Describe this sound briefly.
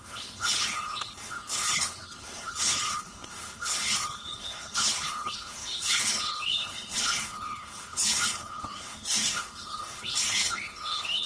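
Two-man frame saw ripping a squared hardwood log lengthwise into planks.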